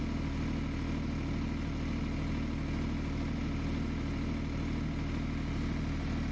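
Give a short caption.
Millat 25 kW diesel generator set running steadily at constant speed.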